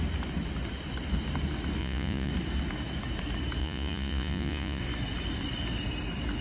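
Regional passenger train approaching slowly: a steady low rumble with a thin high whine held over it, and a few faint clicks.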